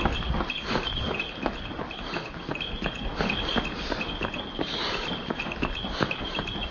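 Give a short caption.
Running footsteps on cobblestones: a quick, irregular run of shoe strikes from several trail runners.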